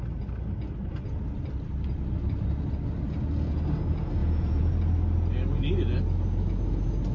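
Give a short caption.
Semi-truck diesel engine drone heard from inside the cab while driving, with the low engine note changing a couple of times along the way.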